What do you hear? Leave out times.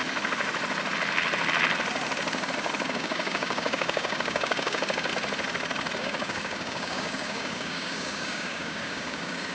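Bell 206L-1 LongRanger II helicopter, its Allison 250-C28 turboshaft and rotor running loud and steady while it hovers low over the ground, with a thin high whine.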